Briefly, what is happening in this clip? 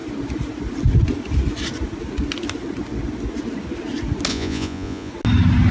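A deck of playing cards being cut and flourished in the hands: scattered soft clicks and card snaps.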